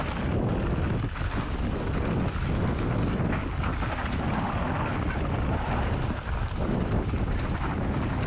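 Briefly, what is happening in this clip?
Mountain bike riding fast down a dry dirt and leaf-litter trail: steady wind noise on the camera microphone over the tyres running on loose dirt, with small clicks and rattles from the bike over bumps.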